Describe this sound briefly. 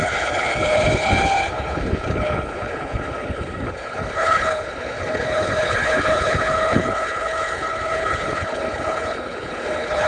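SYL-08 V3 electric mountainboard's motors whining.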